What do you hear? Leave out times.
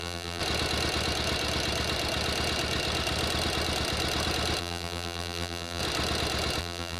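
Small electric motor of a homemade toy concrete mixer running steadily as it turns the drum, with a high whine over a fast, fine rattle.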